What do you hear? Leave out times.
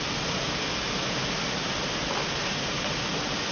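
A cordless drill driving a screw into a solid-wood chair frame.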